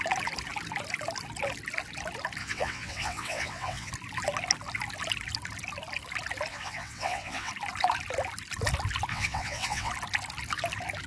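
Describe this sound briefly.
Shallow stream trickling and gurgling over rounded stones, a steady babble made of many small splashes.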